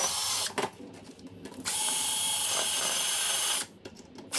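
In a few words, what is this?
drill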